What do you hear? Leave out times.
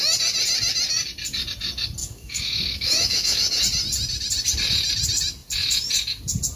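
Recorded bird-call lure played through a speaker to draw small songbirds such as the plain prinia.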